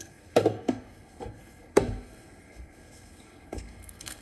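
A few sharp knocks and clatters of kitchen utensils being handled, the loudest about half a second and two seconds in. Near the end a wooden spoon goes into the clay pot of soy-and-vegetable stew, with lighter scraping and rustling.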